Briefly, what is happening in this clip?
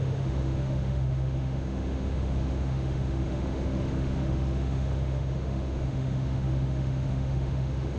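Citabria light aircraft's piston engine and propeller droning steadily in flight, heard from inside the cabin: one constant low engine note that holds without change.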